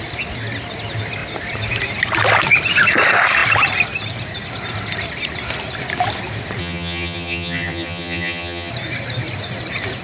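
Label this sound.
outdoor ambience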